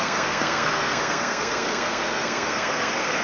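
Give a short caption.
Boeing 767 jet engines at take-off power, a steady distant roar as the airliner lifts off and climbs away.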